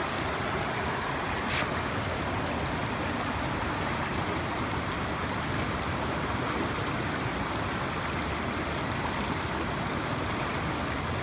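Shallow creek water running and trickling over rocks in a steady rush, with one brief click about one and a half seconds in.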